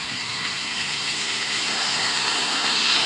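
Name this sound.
motorboat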